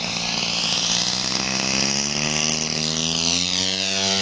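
Edge 540 3D RC aerobatic model plane in flight, its engine and propeller giving a steady drone. The pitch rises slightly in the second half.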